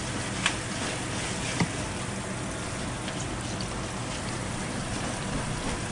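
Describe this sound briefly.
Knife scraping the slime off a split eel on a plastic cutting board: a few short sharp knocks and scrapes over a steady kitchen hiss.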